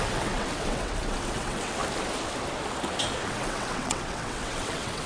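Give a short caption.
Small waves washing and splashing against jetty rocks, a steady rushing.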